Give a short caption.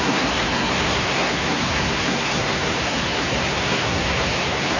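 Heavy hail and rain pelting down in a strong wind, a dense steady hiss.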